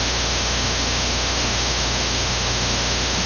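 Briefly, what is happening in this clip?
Steady static hiss with a low hum underneath, the sound of blank videotape playback after the recorded programme ends.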